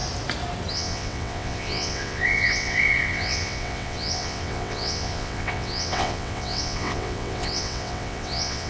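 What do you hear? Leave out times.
Forest ambience.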